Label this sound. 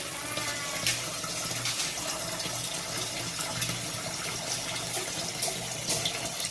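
water tap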